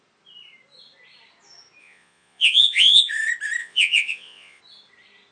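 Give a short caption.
Orange-headed thrush singing.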